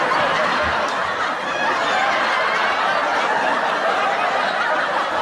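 Crowd laughter: a dense, steady laugh track of many people laughing at once after a joke's punchline.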